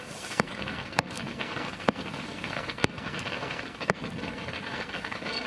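Fireworks going off: five sharp cracks about a second apart over a steady hiss.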